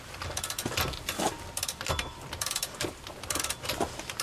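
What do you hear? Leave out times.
Ratchet wrench with a 30 mm socket clicking in quick runs as it is worked back and forth to loosen the propeller nut on a Volvo Penta DP duoprop stern drive, the drive put in gear so the propeller holds still.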